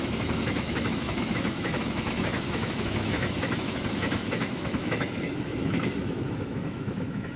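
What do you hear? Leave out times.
Passenger train carriages rolling past on the track, a steady loud rumble of wheels on rail that slowly fades as the train moves away.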